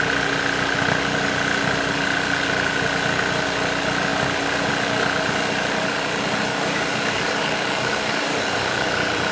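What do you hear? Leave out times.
Handheld electric jigsaw running steadily, its blade sawing through clear acrylic sheet.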